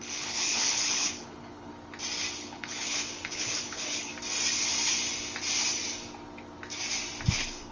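Nano Racer RC car's tiny electric motor and gears whirring in repeated short bursts as it starts and stops across a hard laminate floor. A single dull thump comes about three-quarters of the way through.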